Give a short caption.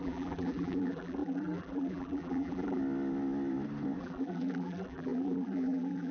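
Enduro motorcycle engine running hard under acceleration, its pitch climbing and dropping again and again.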